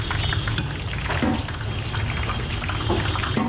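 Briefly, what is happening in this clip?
Tiny gram-flour boondi drops for motichoor laddu sizzling in hot oil in a wide iron kadai, a steady crackling hiss. A few sharp metal clinks from the skimming ladle.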